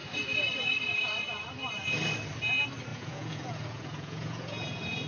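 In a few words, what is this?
vehicle horn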